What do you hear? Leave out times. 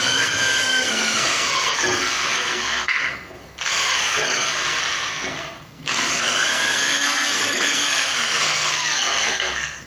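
Corded electric drill working into a white melamine cabinet.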